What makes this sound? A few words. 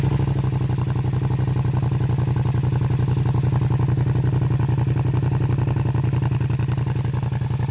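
motorcycle exhaust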